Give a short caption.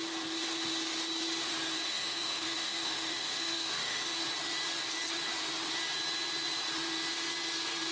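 Upholstery extractor machine running in suction-only drying mode, its hand wand pulling the applied cleaning solution back out of fabric upholstery. A steady vacuum-motor drone with a constant hum and a high whine.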